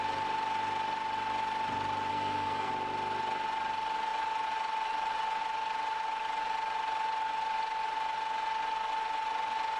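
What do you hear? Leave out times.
Milling machine running with a steady high whine.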